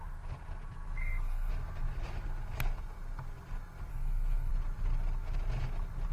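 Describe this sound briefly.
Honda Gold Wing GL1800 motorcycle riding along a winding road.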